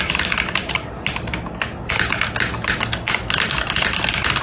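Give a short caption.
Continuous two-handed typing on a custom tenkeyless mechanical keyboard: lubed SP-Star Meteor White switches on 65 g springs, in a POM plate with o-ring gasket mounting and Drop DCX keycaps. The keystrokes come in a dense run of clacks with a few brief pauses.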